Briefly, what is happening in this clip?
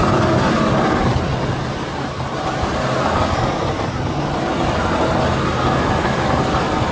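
Motor scooter engine running steadily while riding, with road and wind noise over it.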